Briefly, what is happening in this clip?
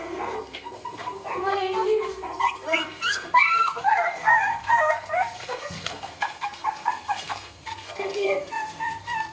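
A litter of three-week-old beagle puppies whining and yelping, many short high calls overlapping one another.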